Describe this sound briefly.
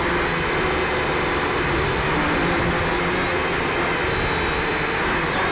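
Small electric motors whining steadily close to the microphone, their pitch wavering slightly up and down together, over a loud hiss.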